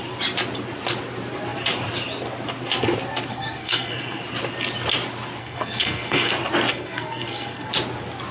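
Close-up eating sounds: wet lip smacks and mouth clicks at irregular intervals while chewing, with a few short rising squeaks, over a steady low hum.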